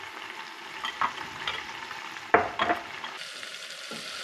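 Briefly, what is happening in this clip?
Onions frying in oil in a pot, a faint steady sizzle, broken by clinks and scrapes of a metal spoon against the pot as spices are added.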